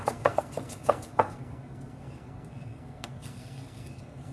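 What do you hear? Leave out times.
Chef's knife chopping apple on a cutting board.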